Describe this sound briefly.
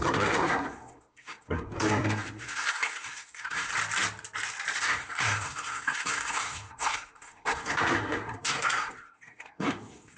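Plastic toilet-cistern fittings, washers and bracket parts being handled and fitted by hand: irregular clattering, knocking and scraping.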